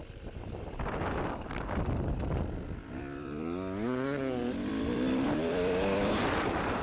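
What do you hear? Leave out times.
Off-road dirt bike engine ridden over rough ground, heard close up from the bike.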